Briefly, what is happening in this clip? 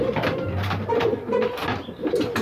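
Racing pigeons cooing over and over, with sharp clicks and knocks from a plastic pigeon transport crate being handled.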